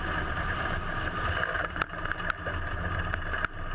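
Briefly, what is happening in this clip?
IMCA Modified dirt-track race car's V8 engine running steadily, heard from inside the cockpit.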